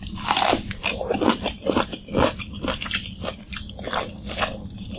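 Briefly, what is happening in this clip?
Fingers mixing and squeezing panta bhat (rice soaked in water) in a clay bowl, close up: a dense run of small wet clicks and squishes.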